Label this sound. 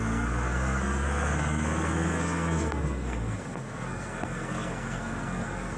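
vehicle engine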